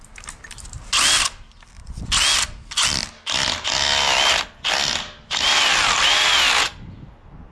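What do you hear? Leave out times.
Cordless drill boring holes for cable cleats into a pebbledash-rendered wall.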